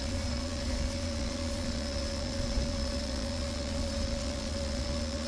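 Steady electrical hum with a constant hiss, the background noise of the recording setup, with no other sound.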